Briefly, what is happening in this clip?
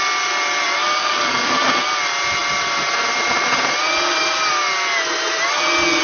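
Oregon CS1500 18-inch electric chainsaw cutting through a log: a steady motor whine whose pitch sags slightly as the chain bites.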